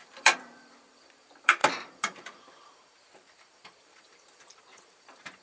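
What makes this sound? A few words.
trolling motor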